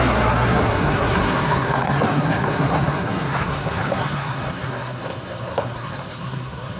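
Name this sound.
truck engine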